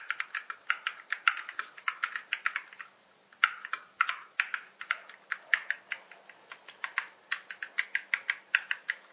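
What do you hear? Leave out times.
Typing on an Epomaker TH96 gasket-mounted mechanical keyboard fitted with Comte semi-silent switches.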